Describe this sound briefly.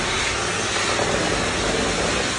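Upright vacuum cleaner switched on with a click.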